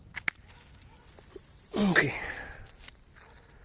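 Hand pruning shears snipping through a thornless blackberry cane: two sharp clicks close together about half a second in.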